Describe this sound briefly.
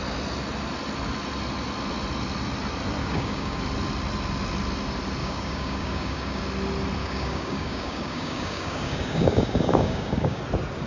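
Diesel engines of a small dump truck and bulldozer running steadily on a fill site.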